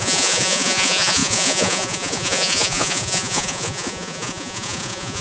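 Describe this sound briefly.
Irregular rustling and crinkling close to the microphone.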